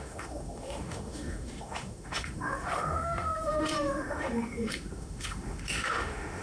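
Close-miked eating of rice and rohu fish curry by hand: chewing and wet mouth clicks, with a louder wet smack about five and a half seconds in. About two and a half seconds in, a drawn-out pitched sound rises and then falls.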